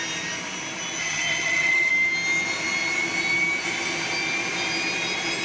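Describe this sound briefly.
An airliner's auxiliary power unit (APU), the small gas turbine in the tail cone, is running with a steady rushing noise and a high whine that slowly rises in pitch. This is the noise heard beside a parked airliner whose main engines are shut down, with the APU supplying its power and air conditioning.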